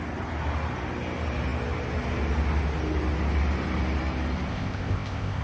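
Steady low rumble under an even background hiss, with a few faint steady tones in the middle: outdoor ambience on a handheld recording, with no clear single event.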